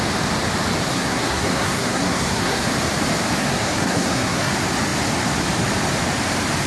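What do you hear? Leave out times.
A tall mountain waterfall rushing down rocky cascades: a steady, loud noise of falling water.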